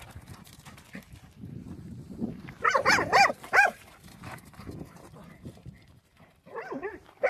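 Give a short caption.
A dog barking and yelping in excited bursts during a chase, in four groups of short, high calls.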